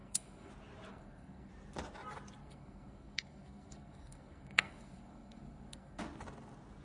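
Small plastic parts of a round stick-on blind-spot mirror and its swivel mount clicking and tapping as they are handled and pressed together by hand. There are five sharp clicks, the loudest about two-thirds of the way in, with a brief rustle of the adhesive pad's backing near the second.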